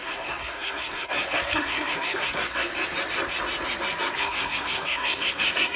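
Garden-scale model trains running on outdoor track: a steady motor and wheel hum, joined about a second in by a fast, even ticking, about five a second.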